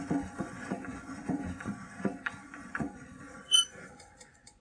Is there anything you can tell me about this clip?
Sound effects > Objects / House appliances
An old planisphere spinning and emitting metallic sounds. * No background noise. * No reverb nor echo. * Clean sound, close range. Recorded with Iphone or Thomann micro t.bone SC 420.